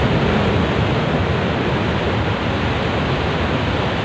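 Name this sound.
ocean surf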